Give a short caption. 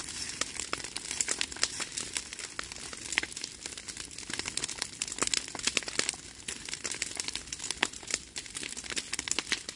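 Dry grass, leaves and cut stalks crackling as they burn, mixed with the rustle of dry brush being stirred and pushed with a long pole. A dense, continuous crackle of many small pops.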